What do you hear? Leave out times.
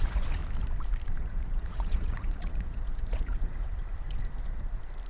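Wind buffeting the microphone in an uneven low rumble, over small waves lapping and splashing against the lake bank.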